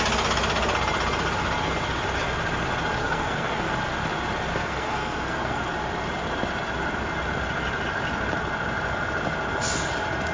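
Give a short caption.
City bus running.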